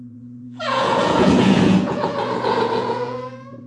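Oversized whoopee cushion being flattened, letting out its air in one long raspy fart noise. It starts about a second in, sags slightly in pitch and fades out after about three seconds. The noise is a little disappointing, not very good.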